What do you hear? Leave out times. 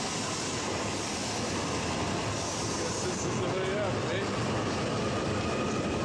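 A train running at a station platform: a loud, steady rush of rail noise, with crowd voices underneath.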